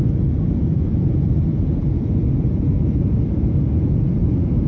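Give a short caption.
Cabin noise of a Boeing 737 on final approach: a steady low rumble of engines and airflow.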